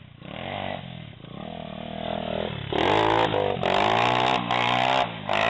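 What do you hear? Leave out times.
Dirt bike engine revving up and down over and over as it rides the trail.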